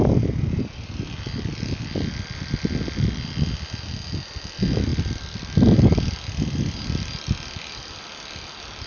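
Electric dog grooming clippers running steadily with a thin high whine as they shave the short hair on a Scottish terrier's head, with irregular low rumbles underneath, loudest about five and a half seconds in.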